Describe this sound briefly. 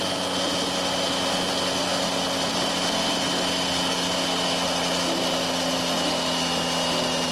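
Triumph Tiger 800XC's three-cylinder engine running steadily under way, with wind rush on the microphone.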